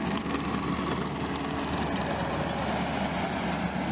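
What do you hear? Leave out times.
Kubota SVL90-2 skid steer's 3.8-litre four-cylinder turbo diesel engine running at a steady level.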